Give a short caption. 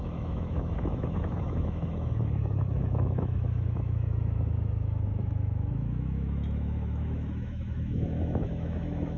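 Small motor scooter engine running on the move, its note shifting a few times with speed, under heavy wind rumble on the microphone.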